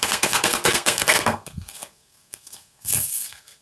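A tarot card deck being shuffled by hand, a rapid run of papery clicks for about a second and a half. A short swish of a card follows about three seconds in.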